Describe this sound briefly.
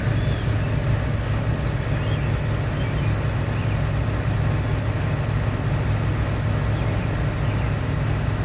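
An engine idling: a steady low drone that holds an even level throughout.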